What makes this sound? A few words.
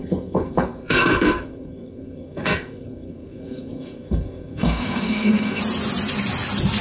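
water tap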